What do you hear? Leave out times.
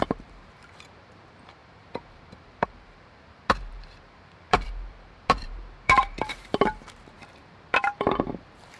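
Firewood being chopped and split on a wooden stump.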